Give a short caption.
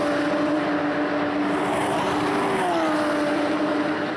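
Sports and race car engines moving through a race-track pit lane one after another.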